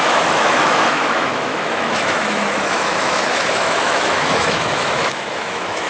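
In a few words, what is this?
jet airliner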